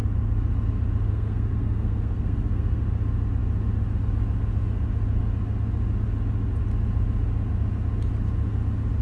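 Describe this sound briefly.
Steady low rumble of ship engine-room machinery, even throughout, with a faint steady hum above it.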